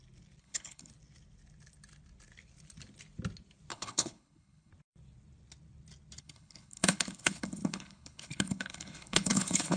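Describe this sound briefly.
Utility-knife blade slicing and shaving a dry bar of soap, thin flakes scraping and crackling off in short crisp bursts.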